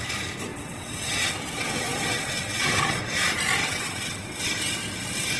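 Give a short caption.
A hand-held turning chisel is cutting a spinning wooden blank on a wood lathe, making a continuous scraping shave of wood that swells and eases as the tool is worked. A low steady hum runs beneath.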